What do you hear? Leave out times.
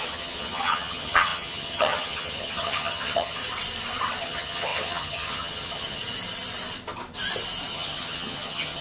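Bathroom sink tap running steadily, with irregular splashes as shaving lather is rinsed off a face by hand.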